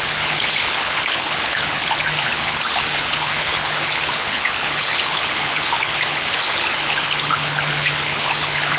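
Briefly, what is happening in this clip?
Shallow forest stream trickling gently over stones.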